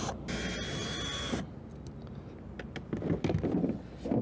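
Cordless drill-driver running, backing out the screws that hold down the plastic shroud of a rooftop RV heat pump: steady whirring that breaks off briefly and then stops about one and a half seconds in. Later come a few knocks and clatters as the plastic shroud is handled and lifted off.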